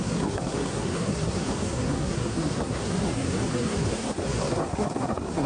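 Rough storm surf breaking and washing up the beach in a steady roar of noise, with wind buffeting the microphone.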